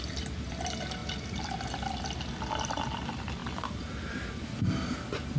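Beer poured from a brown glass bottle into a glass, glugging and fizzing as the glass fills and a foamy head forms. A single thump comes about four and a half seconds in.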